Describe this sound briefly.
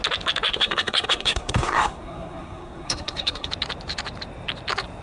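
A baby lamb sucking on a dummy (pacifier), making quick little clicking sucks.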